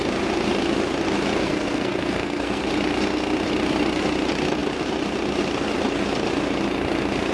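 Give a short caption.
Small 6.5 hp clone engine, a single-cylinder pull-start four-stroke, driving a homemade tracked sled. It runs steadily under load as the sled moves along the snow.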